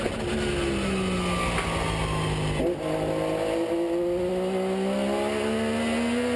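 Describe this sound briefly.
Race car engine heard from inside the cockpit, driven hard around a circuit. Its pitch climbs through the revs and drops sharply at gear changes, several times. In between are longer stretches where the revs fall away slowly.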